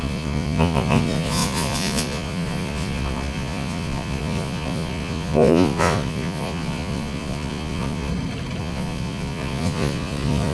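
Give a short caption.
Kitchen cookware being handled on a stovetop: several separate knocks and clinks.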